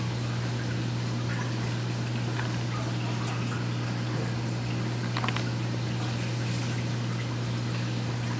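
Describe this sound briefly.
Saltwater aquarium's pump and circulating water: a steady low hum under a constant trickling hiss of moving water.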